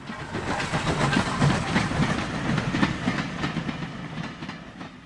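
Steam train running on rails, with a fast, uneven beat of chuffs and clatter. It fades in over the first second and eases off slightly toward the end.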